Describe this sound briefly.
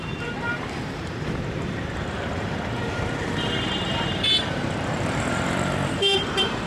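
Steady street traffic noise with short vehicle-horn toots several times.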